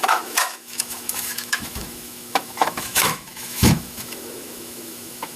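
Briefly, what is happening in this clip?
Polymer and metal parts of an FN PS90 clicking and knocking together as the carbine is reassembled.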